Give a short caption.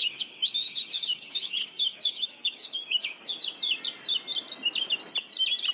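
Kecial kuning, the Lombok yellow white-eye, singing a fast, high-pitched twittering chatter in long runs.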